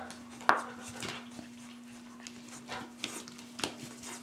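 Labrador retriever puppies playing with a plush toy: scattered soft scuffles and clicks of paws and claws on a hard floor, with a sharp click about half a second in, over a faint steady hum.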